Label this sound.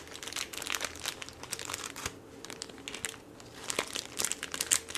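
plastic crinkling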